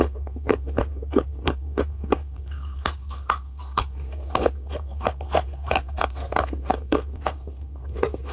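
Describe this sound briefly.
Close-up chewing and crunching of slate bars.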